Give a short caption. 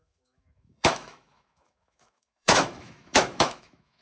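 Rifle shots from several shooters on a firing line.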